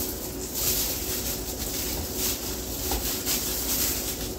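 Knife cutting cooked chicken breast on a wooden cutting board: faint, repeated soft cuts at a steady pace, over a low steady hum.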